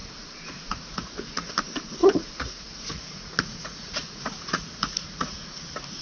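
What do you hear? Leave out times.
Chickens clucking softly a few times, over frequent light taps and clicks.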